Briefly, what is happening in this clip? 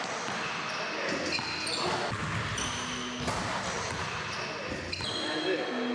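Basketballs bouncing on a hardwood gym floor, echoing in a large hall, among voices and a laugh.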